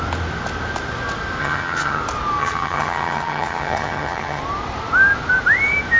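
City night ambience: a steady noise bed with a distant siren slowly wailing up and down. Near the end come a few short rising whistled notes, the last one held.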